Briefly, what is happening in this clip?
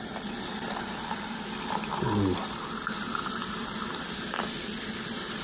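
Carbonated energy drink poured in a steady stream from a can over ice into a glass, fizzing as foam builds. Scattered sharp clicks sound through the pour.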